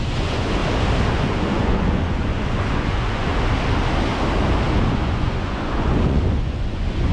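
Heavy surf breaking and washing over the rocks, a steady rush of water, with wind buffeting the microphone.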